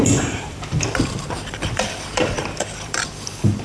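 A metal ladle clinking and tapping against a saucepan and china plates as butter sauce is spooned over the fish: a sharp knock right at the start, then about half a dozen lighter clicks.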